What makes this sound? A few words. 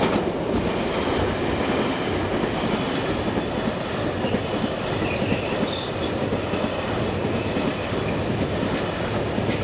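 freight train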